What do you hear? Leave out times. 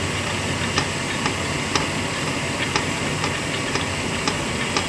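Stand mixer running steadily, its wire whisk beating buttercream in a steel bowl.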